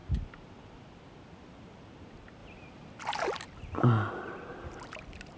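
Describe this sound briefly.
Hands splashing and swishing in shallow lake water at the bank.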